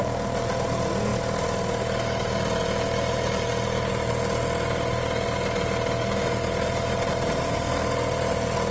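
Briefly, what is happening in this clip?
Small 2 hp Johnson two-stroke outboard motor running steadily at cruising speed, pushing a small boat along the river.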